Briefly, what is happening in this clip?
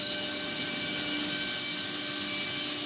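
CNC router spindle running at high speed and milling a wooden cabinet panel.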